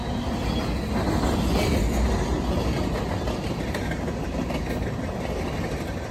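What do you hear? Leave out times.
Covered hopper cars of a freight grain train rolling past at track level: a steady rumble of wheels on rail.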